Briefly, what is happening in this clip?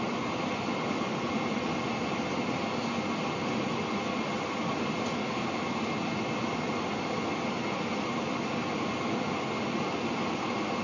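Steady cabin noise of a Boeing 747-436 taxiing. Its Rolls-Royce RB211-524H turbofans are at low, unchanging thrust, heard from a window seat over the wing, with a faint steady whine above the hum.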